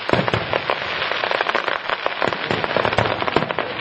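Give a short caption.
Aerial fireworks display: a dense, unbroken run of crackling and popping bursts, with occasional heavier bangs among them.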